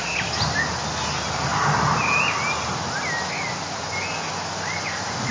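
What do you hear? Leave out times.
Common nightingale singing: a string of varied short whistles and chirps, broken by fast runs of rapidly repeated notes.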